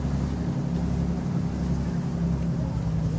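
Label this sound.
boat engine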